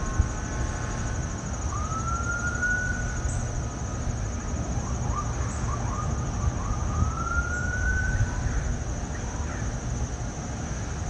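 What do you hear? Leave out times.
Outdoor ambience.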